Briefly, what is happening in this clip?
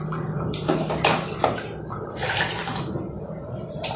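Water splashing and being poured by hand from a small plastic mug while a wet shirt is washed on a tiled floor, in several short irregular splashes, with a faint steady hum underneath.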